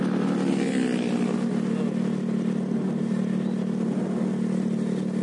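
Motorcycle running at a steady speed, heard from the bike itself: a constant engine drone under an even rush of road and wind noise.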